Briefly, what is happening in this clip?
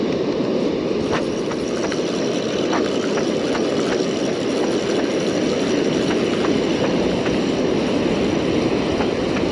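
Steady rush of ocean surf breaking and washing up the sand, with no change in level.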